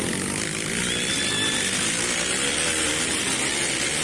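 Several off-road dirt bike engines revving and running as the bikes ride past over rough ground, their pitch rising and falling with the throttle.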